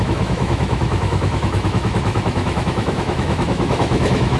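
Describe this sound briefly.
Train running at speed, hauled by twin EMD diesel locomotives, with a steady low engine drone under the running noise.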